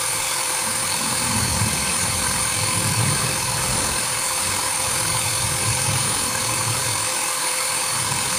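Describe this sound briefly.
Electric drill running steadily with a constant whine, spinning a fishing-float body in its chuck while sandpaper is held against it.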